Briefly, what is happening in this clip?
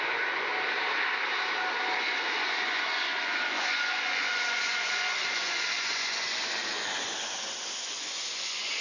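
Airbus A380 four-engine jet airliner flying low overhead on landing approach.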